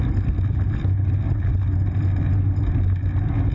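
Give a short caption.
A bicycle rolling along an asphalt path, heard through a seat-mounted action camera: a loud, steady low rumble of road vibration and wind, with frequent small knocks.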